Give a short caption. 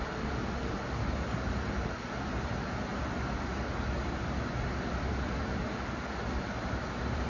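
Steady low rumbling noise with no speech and no distinct events.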